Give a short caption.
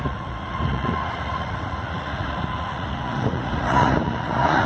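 Airbus A320neo's Pratt & Whitney geared-turbofan engines at takeoff thrust: a jet roar growing louder as the airliner lifts off, with a steady whine that sinks slightly in pitch.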